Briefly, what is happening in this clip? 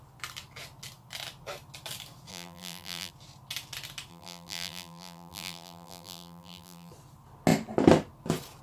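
Scissors snipping through paper: many short, crisp cuts in irregular runs as a circle is cut out by hand.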